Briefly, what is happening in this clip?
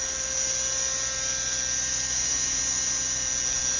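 Radio-controlled model helicopter in flight.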